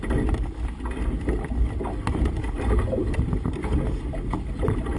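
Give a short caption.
Gusty wind rumbling on the microphone aboard a small motorboat on choppy water, with a hand-held flag flapping and scattered sharp clicks and ticks.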